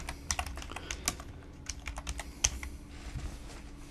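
Computer keyboard being typed on: a quick, irregular run of key clicks as a short phrase is entered, thinning out near the end, with a faint steady hum beneath.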